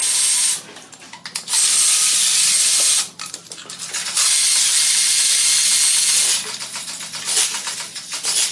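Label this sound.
air ratchet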